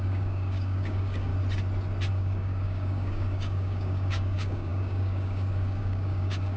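Tractor engine running steadily at PTO speed, a loud constant low drone, while it drives a fertilizer spreader's spinners and tows the spreader. A few sharp ticks sound at irregular moments.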